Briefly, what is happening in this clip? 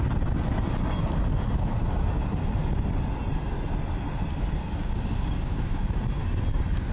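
Freight cars rolling past, steel wheels on the rails, a steady rumble that holds through the whole train.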